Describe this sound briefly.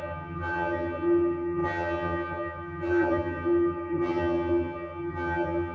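Church tower bells pealing.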